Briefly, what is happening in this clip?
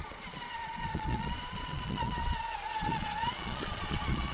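Radio-controlled crawler truck's electric motor and gears whining as it tows a loaded trailer up a dirt slope, the whine rising and falling in pitch with the throttle, over a low, uneven rumble.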